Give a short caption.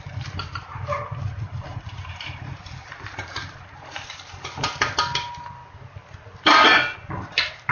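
A spatula stirring and turning soaked flattened rice (poha) in a metal kadhai, scraping against the pan with scattered strokes and a faint sizzle.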